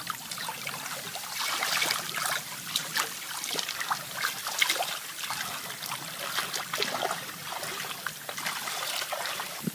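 Shallow water splashing and trickling as a fishing net is hauled through it by hand, with many small irregular splashes and drips.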